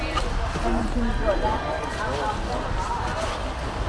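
Indistinct voices of people talking on the street, unintelligible, over a low steady street rumble.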